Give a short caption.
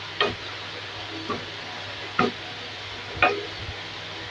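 Wooden spatula knocking and scraping against a stone-coated wok while stirring spinach and potato curry.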